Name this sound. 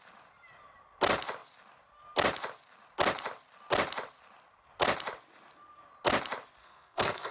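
pistol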